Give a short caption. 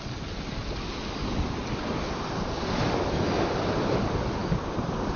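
Small waves breaking and washing up a shingle beach.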